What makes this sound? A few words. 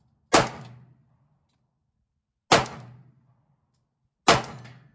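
pistol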